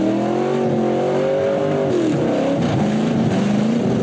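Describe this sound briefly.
Lifted mud trucks' engines revving hard as the trucks churn through a mud bog, the engine pitch climbing and dropping again and again.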